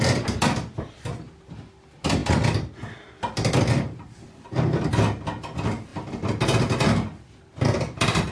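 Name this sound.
vacuum hose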